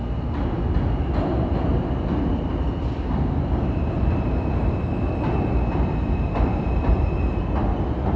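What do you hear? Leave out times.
R160 subway train arriving at a station.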